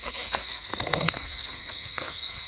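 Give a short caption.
Evening insect chorus, a steady high trill of crickets, with a few soft knocks and rustles.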